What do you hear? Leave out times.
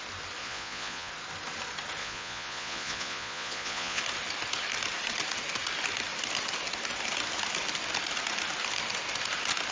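HO scale model trains rolling on KATO Unitrack: a steady rush of wheels and motors with dense, rapid clicking over the rail joints.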